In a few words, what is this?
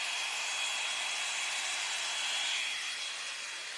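hair dryer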